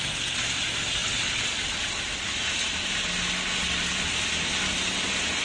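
Cars driving along a rain-wet street: low engine hum under a steady hiss.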